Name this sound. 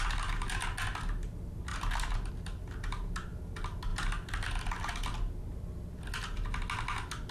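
keyboard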